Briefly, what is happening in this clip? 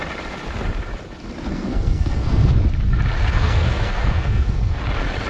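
Wind buffeting a GoPro Hero8's microphone while skiing fast downhill, mixed with skis scraping over hard-packed snow.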